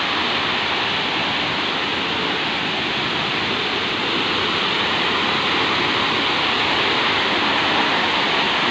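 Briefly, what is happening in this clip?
A waterfall pouring.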